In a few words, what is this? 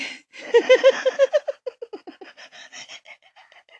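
laughter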